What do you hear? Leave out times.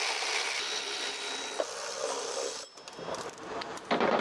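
Hand tools working on an engine's plastic timing cover and its bolts.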